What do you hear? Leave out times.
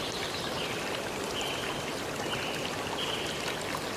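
Steady rushing of flowing water like a stream, with brief high chirp-like sounds now and then.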